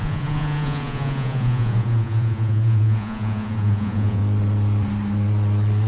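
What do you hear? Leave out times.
BMW M3 race car's engine heard loudly from inside the cockpit at racing speed, its pitch climbing through the gears and dropping at each shift.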